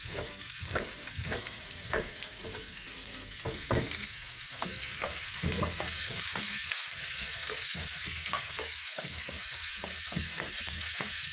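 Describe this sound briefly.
Sliced onions sizzling in hot oil in a nonstick frying pan, stirred with a wooden spatula that knocks and scrapes against the pan many times.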